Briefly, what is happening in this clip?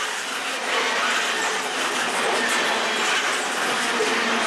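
Coal cars of a Canadian Pacific coal train rolling past close by: a steady rattle and rush of steel wheels on the rails, with irregular clacks.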